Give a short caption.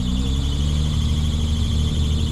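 Off-road 4x4's engine running under load at the foot of a muddy slope.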